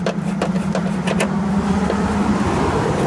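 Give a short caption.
Hand screwdriver turning quarter-inch screws out of a fiberglass seat pan.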